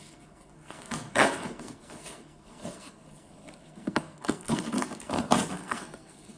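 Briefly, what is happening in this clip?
A knife slitting packing tape on a cardboard box and the flaps being torn and pulled open: irregular bursts of scraping, ripping and crinkling, with a few knocks of the box against the table.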